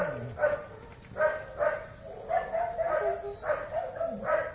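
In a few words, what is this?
dog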